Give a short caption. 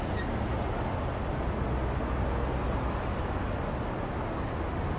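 City street traffic: cars and a bus running past, a steady wash of tyre and engine noise with a low engine rumble from vehicles close by.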